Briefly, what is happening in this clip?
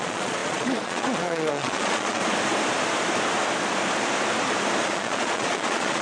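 Creek water rushing steadily over boulders in a series of small cascades.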